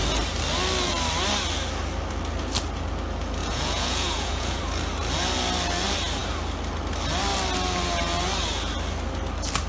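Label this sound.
chainsaw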